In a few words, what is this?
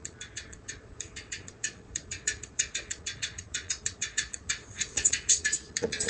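speaker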